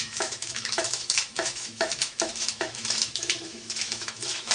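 Scissors snipping through a plastic tortilla bag, with the packaging crinkling; sharp clicks come at an uneven pace, two or three a second. The scissors struggle with the plastic.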